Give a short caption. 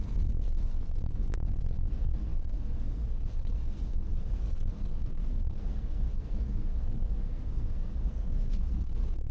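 Steady, loud low rumble of a vehicle driving along an open road: road, engine and wind noise, heaviest in the bass.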